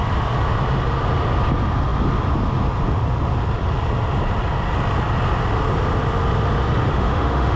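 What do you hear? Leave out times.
Motorcycle riding through city traffic: steady engine and road noise with a heavy low rumble and no sharp events.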